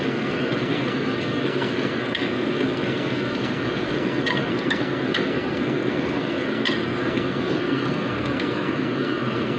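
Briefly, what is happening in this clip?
Sliced onion sizzling steadily in hot oil in a steel wok as it is stir-fried with a metal spatula, with sharp ticks and pops now and then.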